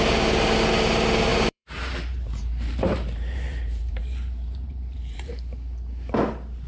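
A steady motor hum with an even drone cuts off abruptly about one and a half seconds in. A quieter low hum follows, with a few faint clicks and one sharp knock near the end.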